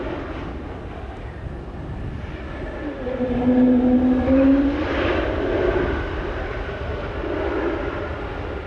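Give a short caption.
Frontier Airbus A321neo's Pratt & Whitney geared-turbofan engines as the airliner touches down and rolls out on the runway.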